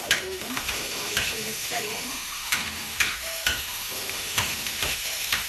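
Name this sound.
frying food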